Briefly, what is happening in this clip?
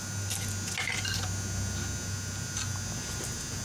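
Steel saw chain clinking and clicking at irregular moments as it is fed onto the sprocket of a raker grinding machine, over a steady electrical hum.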